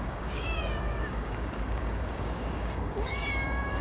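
Siamese cat meowing twice: a short high meow about half a second in, slightly falling, and a second one near the end.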